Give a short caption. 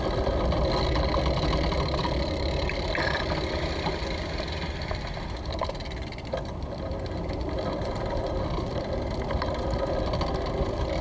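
Steady rattling rumble of a bicycle rolling over brick pavers, carried straight into a handlebar-mounted camera, with a few light clicks.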